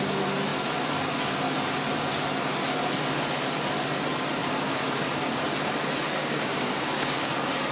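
A PP/PE film crushing and washing recycling line running: a loud, steady noise of industrial machinery. A hum under it fades out about half a second in.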